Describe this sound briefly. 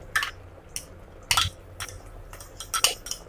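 Spoon clinking and scraping against a bowl and the rim of a pressure cooker in a quick, irregular series of short taps, as thick onion-and-yogurt paste is scraped into the pot.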